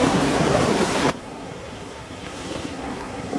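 A loud, steady rush of wind noise cuts off abruptly about a second in. Quieter ocean surf washes against a rocky lava shore after it, slowly building toward the end.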